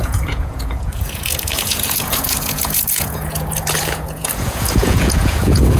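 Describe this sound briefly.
A person biting and chewing roast guinea fowl.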